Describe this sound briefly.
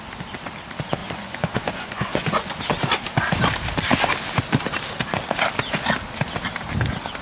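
Hoofbeats of a grey mare cantering on sand arena footing.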